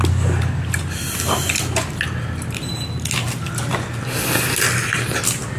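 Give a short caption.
Boiled crawfish being eaten at close range: shells cracking and snapping as they are peeled, with wet sucking, smacking and chewing. The sharp cracks come at irregular intervals throughout.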